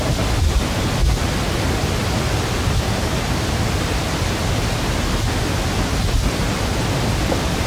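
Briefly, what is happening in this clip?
Steady noise hiss with a gusting low rumble, typical of wind buffeting the microphone, with a few faint ticks.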